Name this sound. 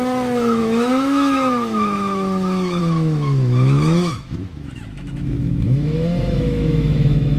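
motorcycle engine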